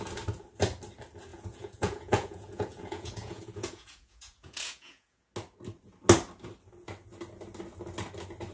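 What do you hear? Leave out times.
A screwdriver backing the case screws out of an Apple Disk II floppy drive's metal cover: scraping and grinding while a screw turns, broken by sharp clicks and knocks as the driver bit seats and the tools are handled.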